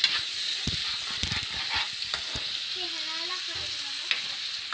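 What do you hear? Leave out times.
Tomato, cashew and watermelon-seed masala sizzling in oil in a nonstick frying pan while it is stirred, the spatula scraping and knocking against the pan at irregular moments over a steady sizzle.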